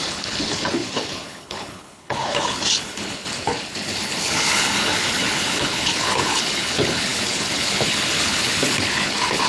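Food sizzling in frying pans on a gas hob: crêpe batter cooking in a lightly buttered non-stick pan, with apple pieces frying in butter in a second pan. The sizzle drops almost away about one and a half seconds in, then comes back and holds steady, with a few light clicks of pan and utensils.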